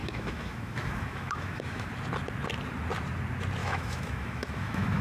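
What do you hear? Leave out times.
Softball fielding practice: a series of sharp, scattered knocks of a softball off a bat, the dirt and a leather fielding glove, over a steady low hum.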